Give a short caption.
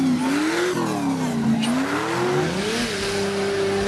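Off-road 4x4's engine revving hard under throttle as it climbs through mud.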